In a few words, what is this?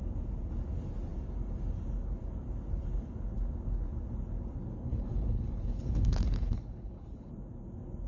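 car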